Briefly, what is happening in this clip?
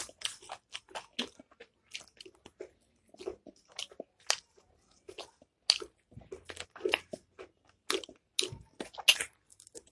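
Close-miked eating: crunchy bites and chewing with many irregular sharp mouth clicks, as rice and curry are eaten by hand along with a raw spring onion.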